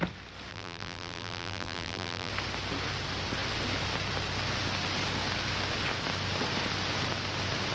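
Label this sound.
soundtrack hiss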